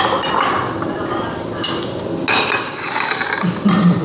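Metal spoon clinking and scraping against a bowl while scooping oatmeal porridge: a run of sharp clinks, the loudest about two and a half seconds in.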